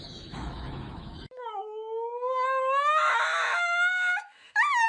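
Husky howling: a long drawn-out howl that slowly rises in pitch begins about a second in, and after a brief break a second howl starts with a sharp high note and drops to a steady tone.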